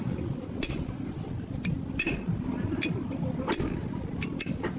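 Irregular metallic clinks and knocks, about a dozen, the loudest a little past two seconds in, over a steady low hum.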